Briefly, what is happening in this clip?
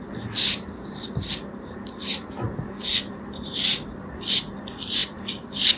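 Craft knife blade shaving slices off a cube of packed kinetic sand.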